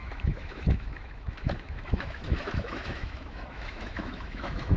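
Dog digging at the bed of a shallow stream, splashing water and knocking at the stones and concrete under it: irregular splashes and thuds, about a dozen in five seconds, over running water.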